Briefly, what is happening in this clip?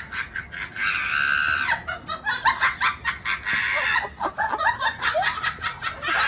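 A man screaming and cackling with laughter: three long high-pitched shrieks with choppy bursts of laughter between them.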